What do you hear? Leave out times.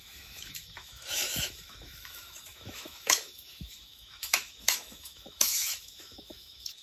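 Eating by hand from steel plates: chewing and lip-smacking mouth sounds with scattered light clicks and scrapes of fingers and rice against the metal plates.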